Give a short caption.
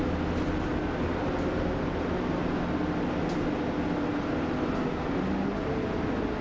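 Scania K310UD double-decker bus on the move, heard from inside the passenger saloon: the rear-mounted Scania DC9 diesel and ZF Ecomat automatic gearbox running under steady road noise.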